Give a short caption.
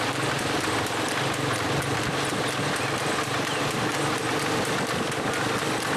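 Hooves of a driving horse clip-clopping in a continuous quick run, over a steady low hum.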